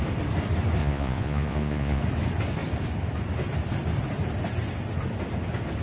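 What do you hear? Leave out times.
Open-box freight wagons of a goods train rolling past.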